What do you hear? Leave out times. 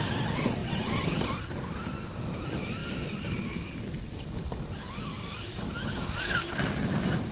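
Traxxas E-Maxx RC monster truck driving on a dirt track. Its 1900kv six-pole brushless motor and drivetrain whine, the pitch wavering up and down with the throttle.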